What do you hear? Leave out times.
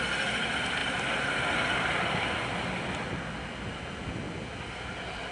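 Road traffic.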